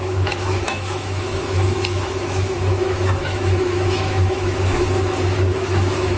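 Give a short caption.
Onions and capsicum sizzling in sauce in a wok as they are stirred with a spatula, over a steady low hum.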